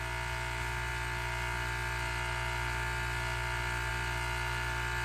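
Three-phase refrigeration condensing unit's compressor running with its condenser fan disconnected: a steady hum with several fixed whining tones. The compressor sounds torn up, and its valves are shot, so it cannot build head pressure.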